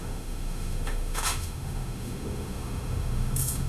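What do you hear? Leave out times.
Scattered light clicks and rustles of kitchen things being handled.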